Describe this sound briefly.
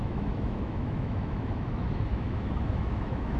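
City street traffic: a steady low rumble of engines and passing vehicles.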